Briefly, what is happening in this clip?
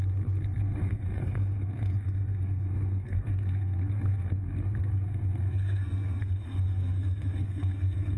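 Loud, steady low rumble of wind and road vibration picked up by a camera mounted on a bicycle seat as it rides through city traffic, with the noise of the surrounding cars mixed in.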